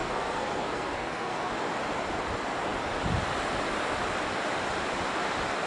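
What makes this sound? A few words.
wind and surf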